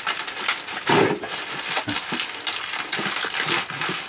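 Plastic bubble wrap crinkling and rustling in irregular crackles as it is cut and pulled away from a speaker, with a louder rustle about a second in.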